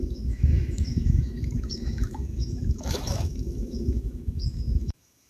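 Wind rumbling on the microphone while small birds give short, high, repeated chirps, with a brief rustling noise about three seconds in. The sound cuts off suddenly near the end.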